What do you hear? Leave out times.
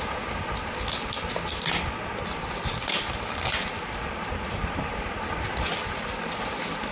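Clear plastic shrink wrap crinkling and crackling as it is torn and peeled off a phone's retail box.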